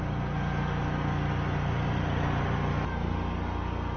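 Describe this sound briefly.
Steady engine drone of a small ride-on asphalt roller compacting a hot asphalt patch.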